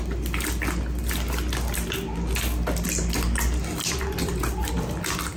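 Hands kneading soft, wet dough: an irregular run of sticky slaps and squelches as the dough is pressed and turned.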